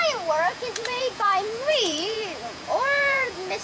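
A child's voice making wordless, high, sliding vocal noises in a string of short squeals, with a longer held one about three seconds in.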